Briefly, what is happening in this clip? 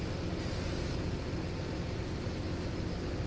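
Loud, steady drone of a cargo ship's engine-room machinery running, with a constant low hum under it.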